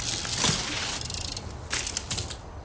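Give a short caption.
BMX bike rolling on concrete, its freewheel hub ticking in a fast buzz.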